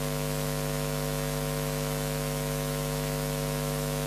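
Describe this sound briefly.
Steady electrical mains hum with a stack of buzzing overtones and a hiss, from the public-address microphone and sound system while no one speaks into it.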